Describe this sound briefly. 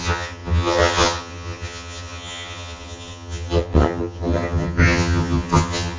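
Plastic shrink-wrap on trading-card boxes crinkling and tearing as it is cut with scissors and pulled off by hand, in irregular bursts of rustling, with cardboard boxes being handled.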